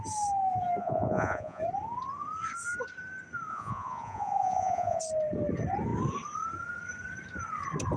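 Siren wailing, a single tone that rises over about a second and a half and falls over about two seconds, repeating slowly, over rumbling engine and wind noise from the moving vehicle.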